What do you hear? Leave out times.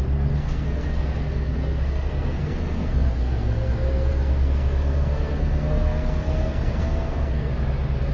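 Renault Citybus 12M city bus on the move, heard from inside the passenger cabin: a steady low engine and road rumble, with a drivetrain whine that rises in pitch several times as the bus picks up speed.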